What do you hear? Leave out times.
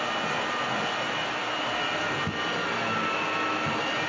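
A vintage Electrolux Ultralux canister vacuum cleaner running steadily, its motorised power head being pushed back and forth over a hardwood floor, with a few faint clicks along the way.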